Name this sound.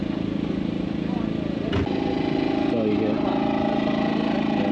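excavator engine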